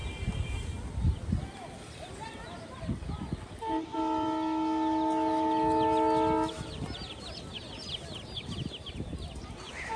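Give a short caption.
Train horn: three short blasts.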